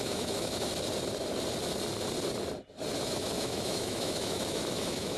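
Hot air balloon's propane burner firing with a steady loud roar, cut for a moment just under three seconds in, then shut off near the end.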